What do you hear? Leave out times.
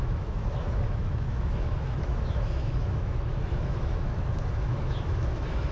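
Steady low rumble of wind buffeting a bicycle-mounted action camera's microphone while riding, mixed with road noise. A few sharp clicks and rattles come through.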